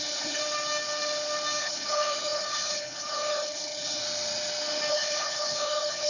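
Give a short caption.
CNC router spindle carving a wooden bed panel: a steady high whine over the hiss of the bit cutting wood. The whine breaks off and returns again and again as the bit moves through the cuts.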